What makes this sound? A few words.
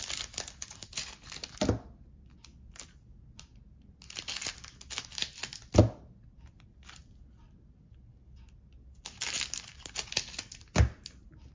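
cellophane wrapper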